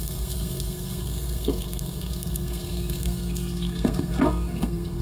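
Whole trout in a wire grill basket sizzling on a portable gas-cartridge grill, a steady hiss with a few light clicks and one louder knock a little before the end.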